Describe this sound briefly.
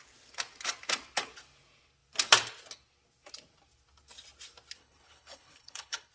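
Hands and tools working on the plastic parts around the battery and fuse box.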